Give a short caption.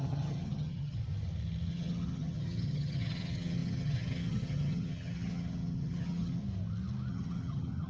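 Off-road race car engine revving again and again as it crawls over boulders, its pitch rising and falling with each blip of the throttle.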